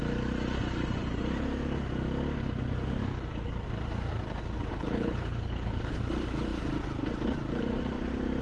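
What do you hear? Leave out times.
KTM dirt bike engine running continuously as the bike is ridden along singletrack, its pitch rising and falling with the throttle.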